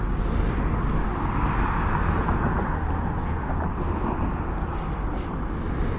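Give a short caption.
Honda CB500X parallel-twin with an aftermarket Mivv Suono exhaust idling.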